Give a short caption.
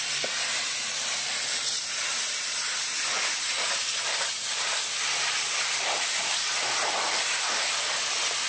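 Hand brush scrubbing a soapy rubber car floor mat in quick, uneven strokes.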